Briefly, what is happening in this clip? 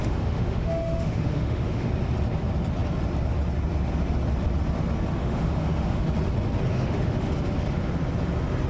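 Semi truck's diesel engine running steadily at highway cruising speed, heard inside the cab with road and tyre noise as a steady low rumble.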